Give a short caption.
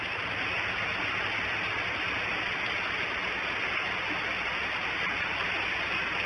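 Steady hiss of rain falling around the nest on the outdoor nest-cam microphone, even throughout, with a few faint ticks.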